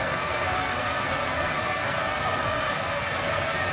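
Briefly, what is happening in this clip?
Steady, unchanging wash of noise with several faint held tones running through it: a droning noise passage from an experimental sound-collage track.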